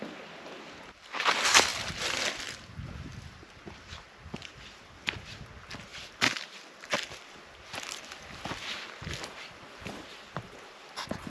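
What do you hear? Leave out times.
A shallow mountain creek trickling over rocks, with scattered footsteps and small knocks as a hiker crosses a wooden footbridge.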